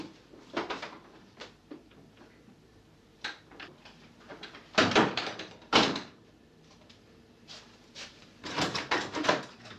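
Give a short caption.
Wooden knocks, rattles and scrapes from a wardrobe and a door being handled, coming in bunches.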